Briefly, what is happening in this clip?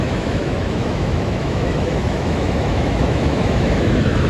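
Loud, steady rush of a flood-swollen, silt-laden mountain river.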